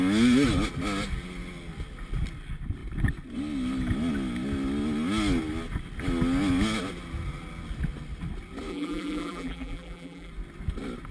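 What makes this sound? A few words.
dirt bike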